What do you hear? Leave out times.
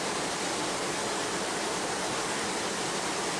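Waterfall on a rocky mountain river: a steady, even rush of falling and running water.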